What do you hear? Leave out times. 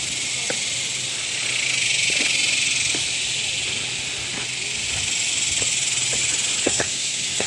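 Steady high-pitched chorus of insects in the brush, with scattered light clicks and crunches of footsteps on a dirt and gravel trail.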